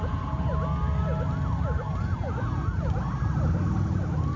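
Several sirens sounding at once, their rising and falling tones overlapping in a continuous din, over the low rumble of motorcycle engines passing by.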